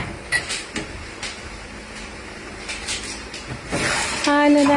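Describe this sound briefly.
Steel plates of a rubber-stamp vulcanizing press knocking and scraping as the loaded plate tray is slid in by its handles.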